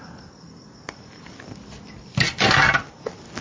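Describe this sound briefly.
A cricket trills steadily in the background. Scattered light clicks and taps run over it.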